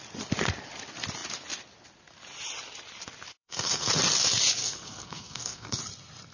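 Close rustling and crackling of dry twigs, moss and leaves on a forest floor as hands part the undergrowth right by the microphone. There is a brief gap a little past halfway, then a louder stretch of rustling.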